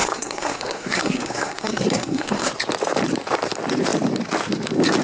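Footsteps crunching on packed snow at a walking pace, about one step a second.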